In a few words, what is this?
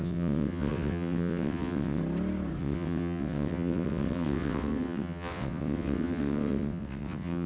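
UTV engine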